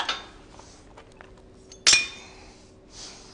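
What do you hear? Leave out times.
Steel pins and a ratchet jack clinking against a steel implement frame as the jack is unpinned and taken off: four sharp metallic clinks.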